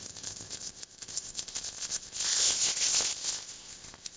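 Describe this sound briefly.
Fabric of a cat tunnel rustling and crinkling in irregular bursts as it is handled and pushed against.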